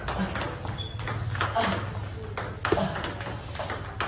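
Celluloid-type table tennis ball clicking off rubber-faced paddles and bouncing on the table in a continuous practice rally, about three sharp hits a second, as one player loops backspin balls with topspin and the other blocks them back.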